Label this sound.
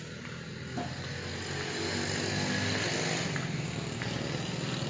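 engine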